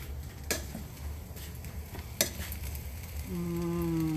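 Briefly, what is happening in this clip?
Fried rice sizzling as a spoon stirs and tosses it in a stainless steel pan.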